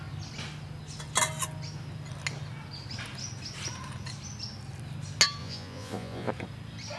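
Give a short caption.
A metal spoon clinking and scraping against a stainless steel mixing bowl as minced pork filling is stirred.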